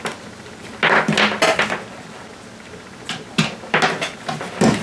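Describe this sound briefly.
Hands handling and plugging together the plastic DC power and video connectors of a security camera cable and power splitter on a wooden tabletop. A scatter of small clicks and knocks comes in two clusters.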